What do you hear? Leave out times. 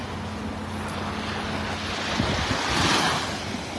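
Small Gulf waves breaking and washing up on a sandy beach.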